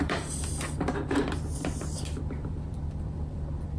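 A few light clicks and knocks of plastic toy pieces being handled, mostly in the first half, over a steady low hum.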